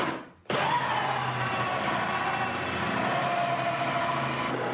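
Cordless drill driving a 3.5-inch hole saw through the plastic wall of a 5-gallon bucket. The motor starts just under a second in, runs steadily for about four seconds with its whine sagging slightly in pitch as the saw bites, then stops near the end.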